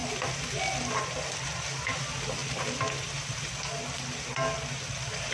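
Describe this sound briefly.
Sliced onions sizzling in hot oil in a non-stick wok while a wooden spatula stirs them, with a steady frying hiss.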